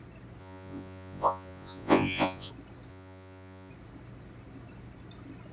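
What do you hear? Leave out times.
Drinking glasses being set down on a plastic tray.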